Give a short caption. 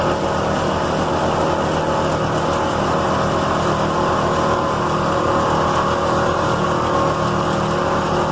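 A 2005 Packer 750 horizontal grinder running, a steady heavy machine drone with a few held tones that does not change.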